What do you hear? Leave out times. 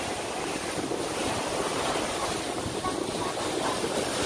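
Steady wind noise on the microphone mixed with the rushing wash of sea water.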